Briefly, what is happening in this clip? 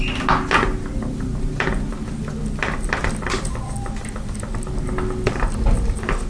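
A paper page of a hardcover comic book being flipped back and forth by hand for a Flip-O-Rama, with repeated rustles, soft flaps and hands brushing the paper.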